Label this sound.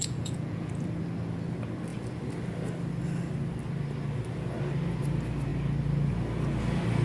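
motor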